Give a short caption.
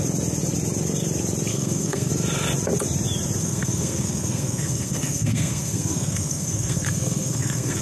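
A knife blade clicking and scraping against blood clam shells a few times as they are pried open, over a steady high-pitched insect chorus and a low steady rumble.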